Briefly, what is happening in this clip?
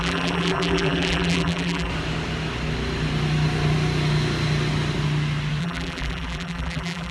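Passing motor traffic.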